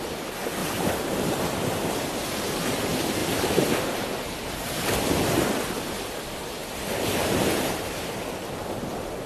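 Rushing water and waves with wind noise, a steady rush that swells louder about halfway through and again about three-quarters through.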